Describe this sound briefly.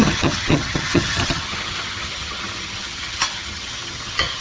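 Venison backstrap pieces sizzling in a very hot cast-iron skillet, searing at high heat. Metal tongs click and knock against the pan as pieces are lifted out.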